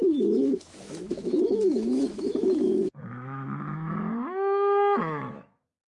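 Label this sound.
pigeon, cow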